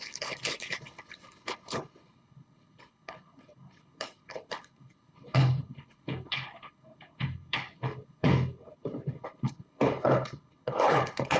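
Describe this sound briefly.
Packs of 2016-17 Upper Deck Series 1 hockey cards being opened and sorted by hand: irregular taps and flicks of cards set down on a stack, with rustling and tearing of pack wrappers.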